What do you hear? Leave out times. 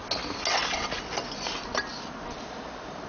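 Brass and glass oil-lamp parts clinking and knocking against each other as they are handled.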